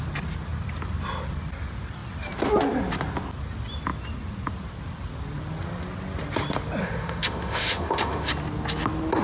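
Tennis balls struck by racquets and bouncing on a hard court: a string of sharp, separate pops several seconds apart, the loudest near the end, over a steady low background rumble.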